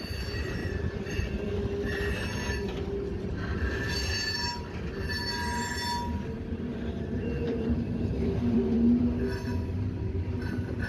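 Freight cars rolling slowly past, their steel wheels squealing on the rails in intermittent high-pitched screeches over a steady low rumble. The squeal comes and goes, heaviest in the first half.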